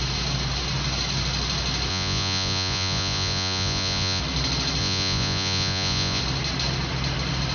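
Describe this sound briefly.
Bench rig of small DC motors and flywheels running steadily: a low hum with a thin, steady high whine over it.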